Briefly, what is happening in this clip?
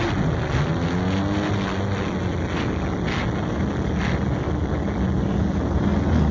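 Banger racing car's engine running and being revved up and down as the car drives, heard from inside the car; the pitch rises and falls again and again.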